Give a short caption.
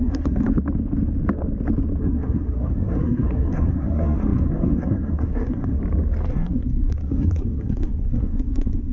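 A mountain bike being ridden: wind buffeting the on-board camera's microphone in a loud, steady rumble.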